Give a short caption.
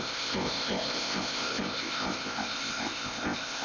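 Steam locomotive in SECR livery.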